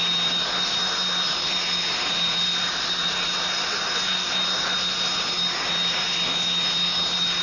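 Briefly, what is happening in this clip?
Twin turbofan engines of a Kawasaki T-4 jet trainer running at ground idle: a steady high whine.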